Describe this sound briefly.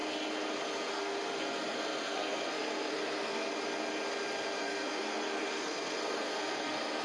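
CNC milling machine's spindle running as a thin cutter mills a wooden bust turning on a rotary fourth axis, with a dust-extraction vacuum running alongside. Several steady tones sit over an even hiss, with no change throughout.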